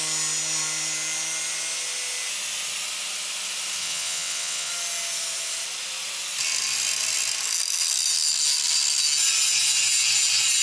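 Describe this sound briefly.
Handheld angle grinder grinding a steel knife blade.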